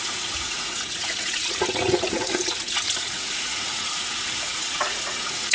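Kitchen tap running in a steady stream into a stainless steel sink, splashing over hands as boiled eggs are peeled under it, with a few light knocks about two seconds in and again near the end.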